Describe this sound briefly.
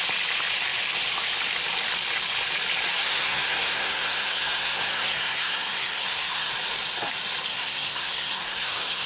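Whole tilapia frying in hot oil in a wok: a steady sizzling hiss of bubbling oil.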